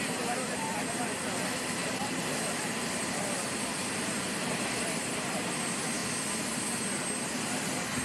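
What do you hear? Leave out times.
Helicopter turbines and rotors running on a ship's flight deck, a loud steady noise with a thin high whine.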